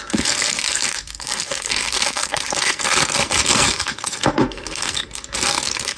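Knife packaging being unwrapped by hand: a continuous run of irregular crinkles and rustles.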